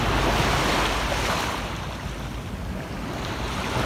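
Small waves washing up on a sandy, pebbly beach. The wash swells in the first second or so, eases off, then swells again near the end.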